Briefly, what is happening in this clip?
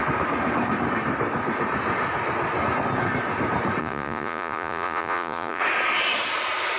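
Express train's passenger coaches passing close by at high speed.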